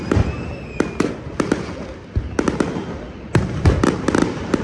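Aerial fireworks display bursting overhead: a loud, irregular string of sharp bangs, several a second.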